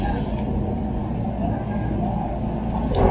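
G&G SMC9 airsoft gun being handled for a magazine release: a short scrape just after the start, then two sharp clicks about half a second apart near the end, over a steady low hum.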